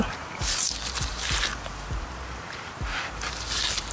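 Knife slicing raw yellowtail on a cutting board, with a few faint taps of the blade on the board and soft rustling.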